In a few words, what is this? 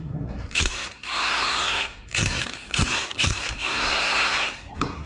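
power drill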